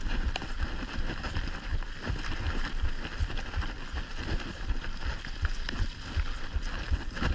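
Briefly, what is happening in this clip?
Mountain bike riding over a dirt trail. The tyres crunch over dirt and leaf litter, the bike gives off frequent small rattles and knocks, and wind buffets the microphone with a low rumble.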